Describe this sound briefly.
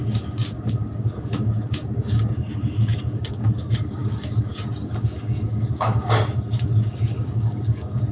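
A knife scraping scales off whole fish, heard as a long run of quick, irregular scratchy clicks. A steady low hum runs beneath it and is louder than the scraping.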